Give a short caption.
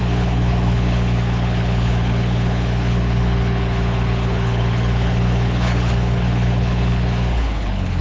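John Deere 755 compact tractor's three-cylinder diesel engine running steadily at raised throttle while its front loader handles a heavy log, the note dipping briefly a few times under load.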